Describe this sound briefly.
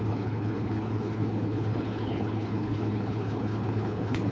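Steady low hum and hiss of an old home-video soundtrack, with no clear sound event.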